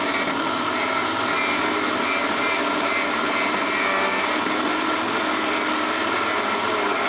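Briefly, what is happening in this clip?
Mini benchtop wood lathe motor running.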